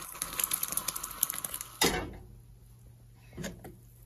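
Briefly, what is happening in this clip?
Fruit jam mixture boiling and bubbling in a cooking pot.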